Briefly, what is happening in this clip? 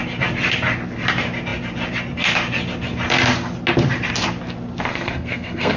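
Wax crayon scribbling back and forth on paper: a run of irregular scratchy strokes, a few of them sharper and louder.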